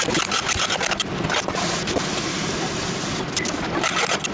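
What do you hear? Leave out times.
Kitchen prep clatter: stainless steel bowls, utensils and packages knocked and set down on a wooden counter, with scattered sharp clicks.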